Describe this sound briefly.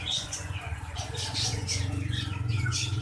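Budgerigars chattering in a steady run of short, sharp chirps and squawks.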